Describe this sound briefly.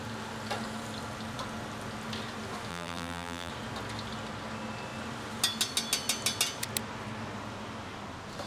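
Battered chicken and potato pieces sizzling in deep oil in a wok, over a steady low hum, as a stainless steel spider strainer and ladle scoop them out.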